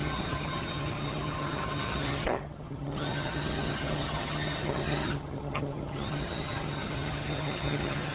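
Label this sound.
drill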